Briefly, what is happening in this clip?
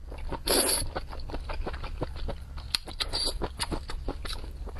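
Close-miked eating sounds: a person chewing noodles and soup-soaked food with many wet mouth clicks, and several louder slurps of noodles through the stretch.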